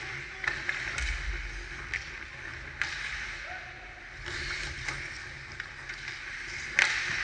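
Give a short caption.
Ice hockey play heard from behind the goal: skate blades scraping on the ice.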